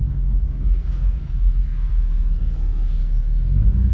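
4x4 truck driving on a sandy track, heard from inside the cab: a steady low engine and road rumble.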